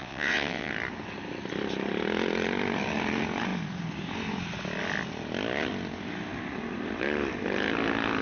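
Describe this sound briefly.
Motocross dirt bike engines revving hard and easing off again and again, the pitch rising and falling as the bikes climb and jump the dirt track. Scattered short knocks cut in through the engine noise.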